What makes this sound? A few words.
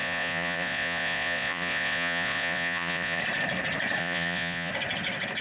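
machine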